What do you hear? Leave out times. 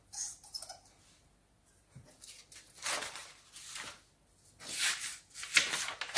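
Sheets of paper rustling and sliding on a tabletop as a finished drawing is lifted away and a fresh sheet put down, in two bursts.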